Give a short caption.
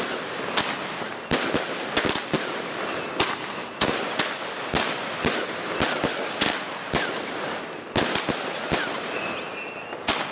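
Fireworks going off in rapid, irregular bangs and cracks, many overlapping, over a continuous crackling hiss.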